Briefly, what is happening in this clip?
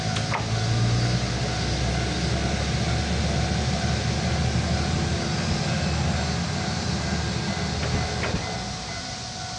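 Isumi 300-series single-car diesel railcar pulling away.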